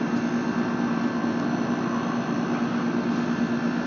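Steady outdoor background noise: a constant low mechanical hum over an even hiss, with no single event standing out.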